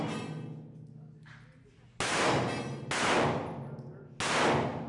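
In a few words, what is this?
handgun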